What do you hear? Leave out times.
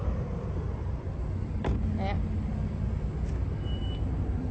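Steady low vehicle rumble.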